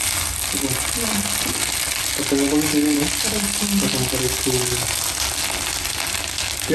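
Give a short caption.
Minced meat and onions frying in margarine in a nonstick pan, sizzling steadily, with a silicone spatula scraping and stirring against the pan in frequent short strokes.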